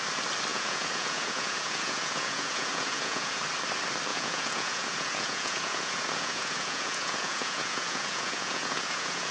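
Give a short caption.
Steady, even hiss with no breaks, strongest in the upper-middle and high pitches, like rain.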